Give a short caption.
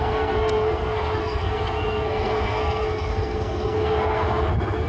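Ryanair Boeing 737's twin jet engines running steadily, a broad rumble with a constant whine.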